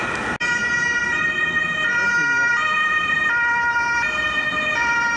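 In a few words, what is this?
ambulance siren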